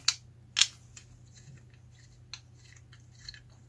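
Clicks and light knocks from handling the die-cast metal housing of an outdoor cable-TV tap, a few scattered ones with the loudest about a second in.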